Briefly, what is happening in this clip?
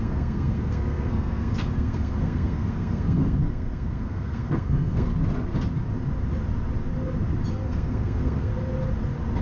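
Class 331 electric multiple unit running along the line, heard from the driver's cab: a steady low rumble of wheels on rail with a faint steady whine and scattered sharp clicks and knocks.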